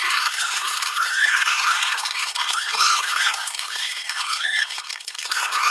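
Hockey arena crowd screaming and cheering, many high-pitched voices overlapping, with a short dip in loudness about five seconds in.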